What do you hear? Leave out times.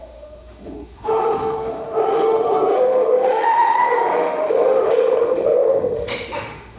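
Shelter dogs barking in their kennels, a near-continuous din with whining and howling notes that rise and fall in pitch.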